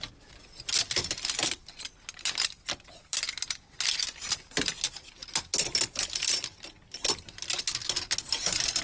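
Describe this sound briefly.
Clothes hangers in a closet being pushed about, a run of irregular sharp clicks and clatters with short pauses between clusters.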